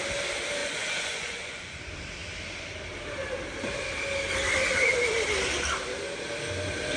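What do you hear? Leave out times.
Electric go-karts racing around an indoor track, their motors whining in a pitch that rises and falls over and over as they speed up and slow for the corners, over a steady hiss.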